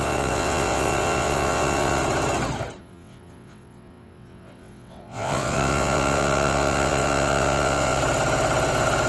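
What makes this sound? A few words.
sewing machine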